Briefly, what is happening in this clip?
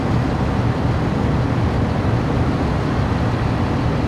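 Fire engines' diesel engines idling, a steady low rumble.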